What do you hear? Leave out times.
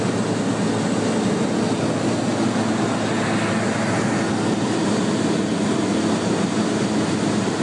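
Zenair 601 light aircraft's piston engine and propeller running steadily in flight, heard from inside the cockpit as a loud, constant drone.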